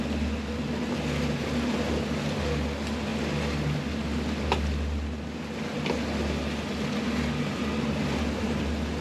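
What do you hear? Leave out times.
Twin Mercury Verado 250 hp V8 outboard engines running steadily at slow trolling speed, a low drone that swells and dips, with water rushing along the hull.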